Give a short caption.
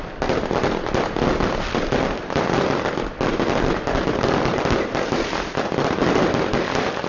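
Aerial fireworks going off in rapid succession: a dense, unbroken barrage of bangs and crackling from bursting shells.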